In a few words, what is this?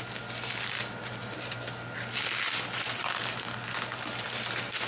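bubble wrap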